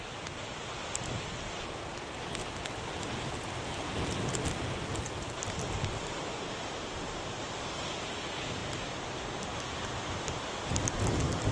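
Heavy storm surf breaking and washing over a rocky shoreline, a steady wash of noise, with wind on the microphone. The low rumble swells near the end.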